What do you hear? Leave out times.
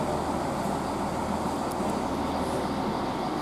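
Class 165 diesel multiple unit's underfloor diesel engines running at a steady drone, with no rise in pitch.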